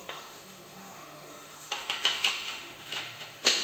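Plastic bottle being handled: a few short crinkles and clicks about two seconds in, then one sharp click near the end as its screw cap is twisted.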